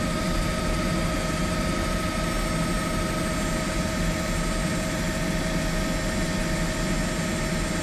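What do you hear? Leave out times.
Helicopter cabin noise in flight.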